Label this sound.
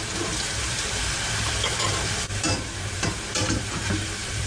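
frying food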